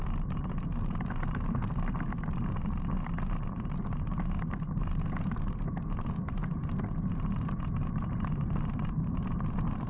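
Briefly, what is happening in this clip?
Steady rush of wind over a bike-mounted camera's microphone, mixed with the rolling noise of bicycle tyres on gravel and tarmac while riding.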